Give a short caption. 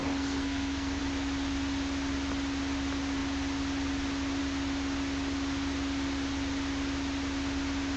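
A steady hum at one unchanging pitch over a faint even hiss.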